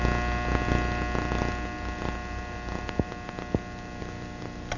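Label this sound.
mains hum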